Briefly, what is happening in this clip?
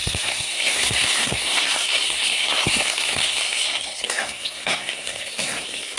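Sliced onions frying in hot oil in a metal wok.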